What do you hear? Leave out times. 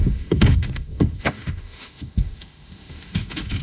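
Irregular knocks and thumps of an angler moving about and handling gear on a bass boat's front deck, over a low wind rumble on the microphone.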